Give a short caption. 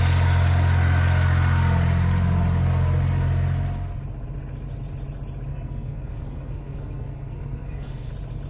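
Farm tractor engine running steadily as the tractor drives uphill with a full front-loader bucket of wood chips.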